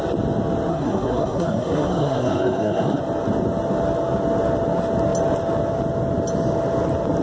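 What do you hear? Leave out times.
Electric inflation blower running steadily to keep an inflatable movie screen inflated, a constant drone with a thin steady whine over it.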